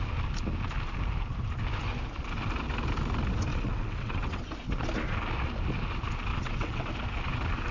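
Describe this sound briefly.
A mountain bike descending a dirt flow trail at speed: wind rushing over the action camera's microphone and tyres rolling on the trail surface.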